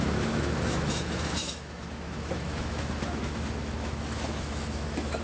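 Steady, noisy night-market background with a low hum, a little quieter from just under two seconds in, and a few faint snips of kitchen scissors cutting braised tofu.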